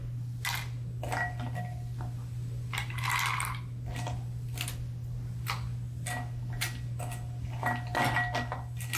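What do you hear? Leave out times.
Ice cubes scooped from a bowl and dropped into a copper mug.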